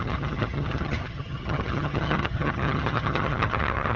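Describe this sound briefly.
Wind buffeting the microphone on a moving motorbike, over the low steady hum of its engine.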